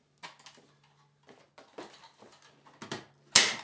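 Aluminium radiant barrier foil crinkling as it is pulled taut across a roof truss, then one sharp staple gun shot about three and a half seconds in, fastening the foil to the rafter.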